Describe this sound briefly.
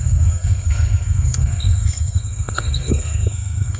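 A macaque biting into and chewing a ripe mango.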